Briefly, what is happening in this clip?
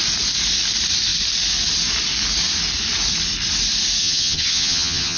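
White tissue paper rubbed briskly back and forth against a surface close to the microphone: a continuous dry swishing hiss that swells and fades with each stroke, with a few short scratchy strokes.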